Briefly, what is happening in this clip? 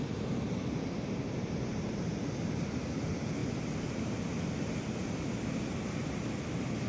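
Water discharging from an outlet at the foot of a dam and plunging into the pool below.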